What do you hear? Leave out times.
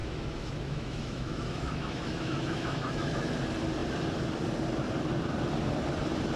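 Engines of a pack of Sodi four-stroke rental karts running as the karts race past, several engines heard at once.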